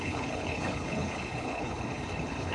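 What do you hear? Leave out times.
Steady rumble and wash of a fishing boat at sea.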